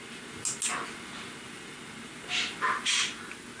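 Two short, sharp plastic clicks a little under a second in, then a few soft scuffs, from fingers handling the plastic body of a Logitech M185 mouse while a small replacement foot is positioned on its underside.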